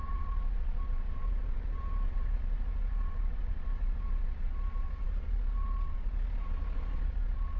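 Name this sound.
backup alarm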